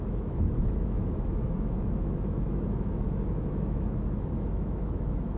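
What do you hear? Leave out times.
A car's engine and tyres running at a steady cruising speed, heard from inside the cabin as a low steady rumble.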